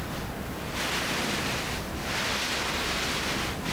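Bedding and clothes rustling as a man stirs and rolls over on a bed, in three soft swells.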